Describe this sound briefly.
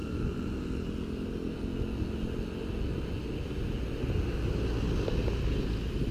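Wind rumbling over the camera microphone of a moving bicycle: a loud, steady, low rumble.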